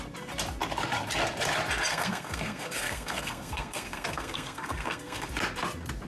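Hands handling small items: irregular light clicks and crinkling, like polish bottles and packaging being moved about and set down.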